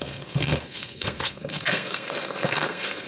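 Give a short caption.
Clear plastic shrink wrap being torn and peeled off a smartphone box and crumpled in the hand, crinkling and crackling with many sharp snaps.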